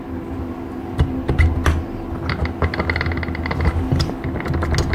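Steel gears of a Hilti TE905 demolition hammer's gearbox clicking and clinking as they are set into the housing and turned by hand, with a quick run of ticks in the middle as the gear teeth mesh.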